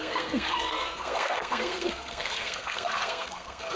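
Shallow river water splashing and sloshing around a person wading through it while pulling a large metal wok, with one bigger splash about one and a half seconds in.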